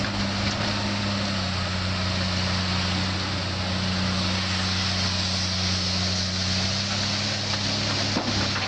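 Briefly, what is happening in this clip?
Komatsu PC300 hydraulic excavator's six-cylinder diesel running under load, its note rising and falling as the hydraulics work the boom and bucket, with a hiss of hydraulic and machine noise.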